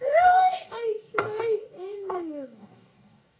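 A boy's high-pitched wordless yelps and shrieks, several cries in quick succession, the last one sliding down in pitch. It is his startled reaction to ice being put on him.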